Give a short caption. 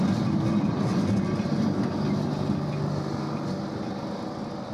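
Lisbon heritage electric tram running on street rails, with wheel-on-rail noise, a low steady motor hum and a few clicks.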